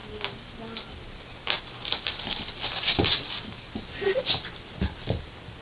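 A Gordon setter mix and a miniature schnauzer play-wrestling on a wooden floor: claws clicking and scrabbling on the boards, with a few dull bumps of bodies, busiest from about two seconds in.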